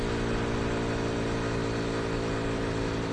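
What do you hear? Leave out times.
Dayun Flasher 200 motorcycle's engine running in gear at road speed.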